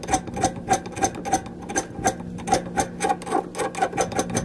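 Hand file stroked quickly back and forth over the wooden end of an axe handle and its wedge, chamfering the sharp edges: a run of short rasping strokes, about five or six a second.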